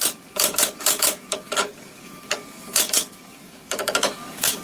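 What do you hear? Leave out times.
Pneumatic nail gun firing nails into pallet-wood boards.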